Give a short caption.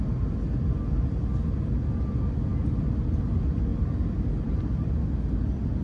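Steady low rumble inside the cabin of an Airbus A321-231 on final approach, from its IAE V2500 turbofan engines and the airflow, with a faint steady hum over it.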